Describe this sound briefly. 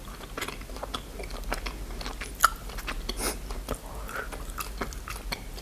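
Close-miked biting and chewing of a chocolate-coated vanilla ice cream bar: the hard chocolate shell cracks and crunches, mixed with wet chewing and small mouth clicks.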